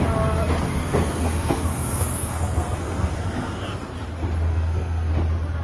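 Old-type passenger coach rolling on the rails, heard from inside the car: a steady low rumble with the wheels knocking over rail joints about twice a second, and a short hiss about one and a half seconds in.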